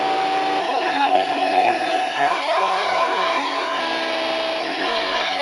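Electric RC helicopter (Esky 005 CP2 with King shaft-drive tail) running: the whine of its 3100kv brushless motor and drivetrain with rotor noise. The whine falls slowly in pitch as the helicopter sits low at the floor.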